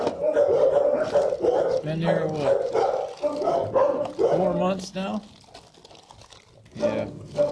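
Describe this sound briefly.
Many shelter dogs barking and calling on and on in the kennel block.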